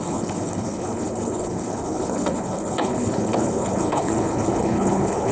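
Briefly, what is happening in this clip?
Steady high-pitched drone of crickets and other insects, with about nine scattered sharp wooden clicks and knocks as a homemade stick-frame bucksaw is handled and adjusted.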